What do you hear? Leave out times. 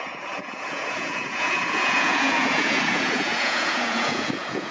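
A Deutsche Bahn train passing by.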